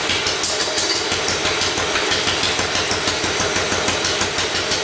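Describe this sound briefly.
Restored 1946 Wisconsin model AHH single-cylinder engine running steadily, with a fast, even firing beat.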